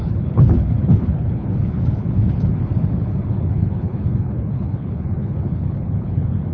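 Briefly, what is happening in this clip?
Car engine and tyre noise heard from inside the cabin while driving, a steady low rumble.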